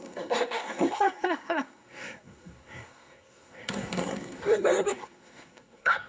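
Baby laughing and babbling while he flicks a coiled-spring doorstop, which gives a short twang near the end.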